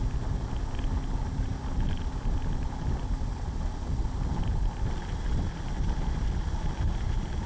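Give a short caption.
Motorcycle riding at road speed: its engine running steadily, mixed with a heavy, rumbling rush of wind on the microphone.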